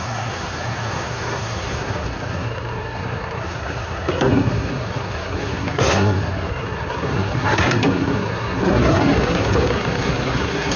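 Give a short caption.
Tractor engine running steadily at low revs.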